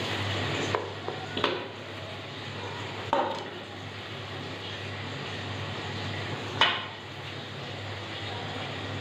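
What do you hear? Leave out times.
Kitchen utensils and cookware knocking a handful of times over a steady background noise.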